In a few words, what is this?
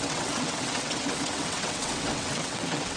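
hail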